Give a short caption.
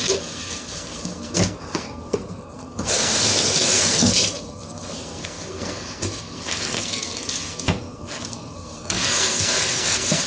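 A sponge scrubbing a sudsy stainless-steel sink, making wet swishing strokes with short pauses between them.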